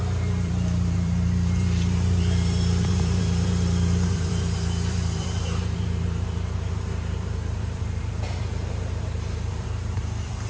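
2011 Dodge Caravan's 3.6-litre Pentastar V6 running steadily at idle, a low exhaust rumble heard at the tailpipe.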